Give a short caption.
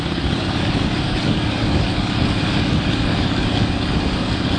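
A vehicle's engine running steadily at cruising speed under wind and road noise.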